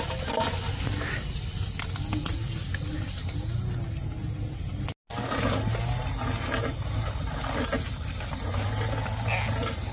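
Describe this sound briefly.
Insects, such as crickets or cicadas, making a steady high-pitched drone.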